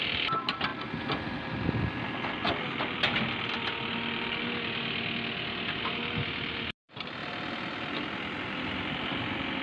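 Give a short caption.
An engine running steadily.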